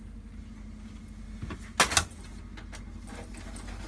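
A couple of sharp clicks and knocks about two seconds in, from a screwdriver and hands working on the parts of an opened gas combi boiler, over a steady low hum.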